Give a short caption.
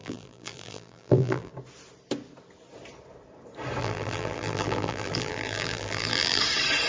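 A few knocks as the drill bit is set up.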